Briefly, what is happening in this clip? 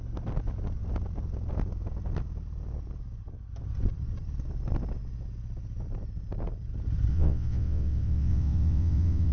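Wind buffeting the microphone of a camera on a moving motorcycle, over the rumble of its engine.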